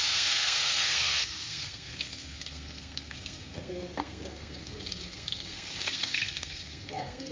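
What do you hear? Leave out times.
Tofu frying in hot oil in a wok, a loud steady sizzle.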